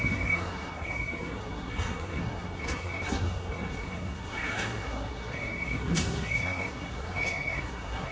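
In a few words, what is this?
reversing alarm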